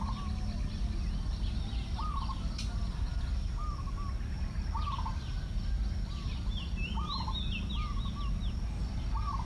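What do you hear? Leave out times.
Birds calling.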